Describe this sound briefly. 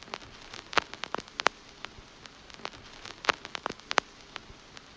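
Sparse crackling.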